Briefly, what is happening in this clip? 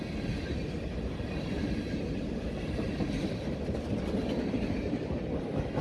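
A freight train of tank cars, lumber flatcars and covered hoppers rolling steadily past close by: a loud, continuous rumble and clatter of steel wheels on the rails.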